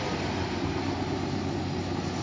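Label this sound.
forestry machine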